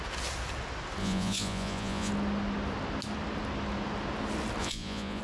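Sharp snaps of small pine branches and twigs being broken off a young pine by hand: three distinct cracks, the last the loudest. A steady low hum sets in just over half a second in.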